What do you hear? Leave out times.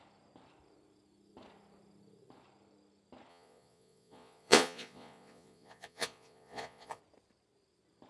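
Christensen Arms Ranger 22 bolt-action .22 rimfire rifle firing RWS R50 ammunition.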